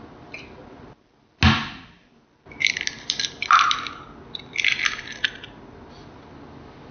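A raw egg cracked with one sharp knock, then the shell crackling and clicking in quick bursts as it is broken open over a ceramic egg separator, with one brief ring partway through.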